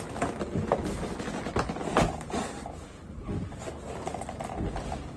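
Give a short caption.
Cardboard game box being handled and turned over in the hands: a run of irregular light knocks, taps and rustles.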